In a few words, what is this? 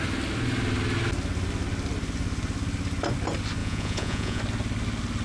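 hand saw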